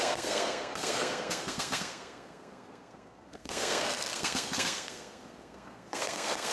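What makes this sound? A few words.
fireworks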